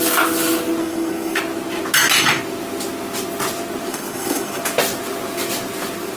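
Plates and cutlery clinking on a kitchen counter, with a louder clatter of a few quick knocks about two seconds in, then scattered light clicks.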